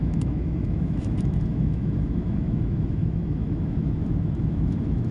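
Steady low rumble of cabin noise inside a Boeing 737-800 on approach, engine and airflow noise heard from a window seat.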